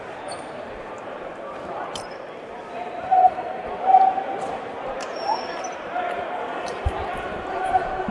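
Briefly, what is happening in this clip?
Gym murmur of distant voices.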